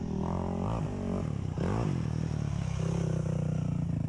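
Yamaha YFZ450 quad's single-cylinder four-stroke engine revving up and down several times as the quad is ridden, then running at a steadier pitch for the last second or so.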